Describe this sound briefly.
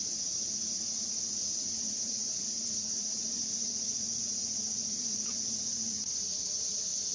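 Outdoor insect chorus: a steady, high-pitched continuous drone.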